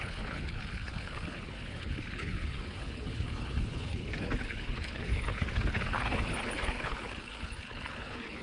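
Mountain bike rolling fast down a rough gravel trail: wind buffeting the helmet camera's microphone, tyres crunching over loose stones and the bike rattling with many small knocks.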